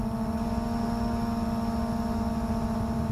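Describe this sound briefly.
Blade 350 QX2 quadcopter's electric motors and propellers buzzing in flight, heard from the onboard camera.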